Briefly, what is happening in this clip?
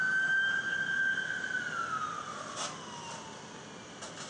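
Emergency vehicle siren in a slow wail, rising, holding high and falling in long sweeps.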